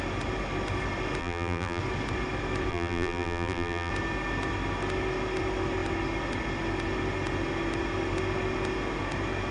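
A steady droning hum with several held tones.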